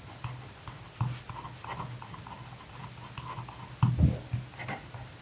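Pen writing on paper: faint scratching of short strokes as words are written out, with a soft low bump about three and a half seconds in.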